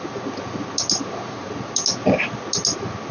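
Computer mouse clicking: short, sharp clicks about once a second, most of them in quick pairs like double-clicks.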